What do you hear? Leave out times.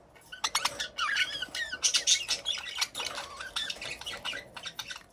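Budgerigars chattering in bouts of rapid high chirps.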